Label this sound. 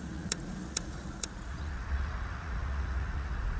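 vehicle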